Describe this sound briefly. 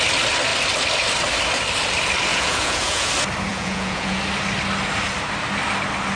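Freight train rolling past, wagons and diesel locomotives running steadily.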